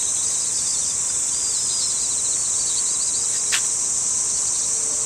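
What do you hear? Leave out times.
Insects chirring in a steady high-pitched drone.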